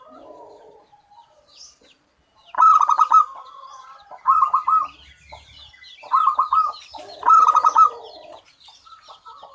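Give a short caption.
Zebra dove (perkutut) calling.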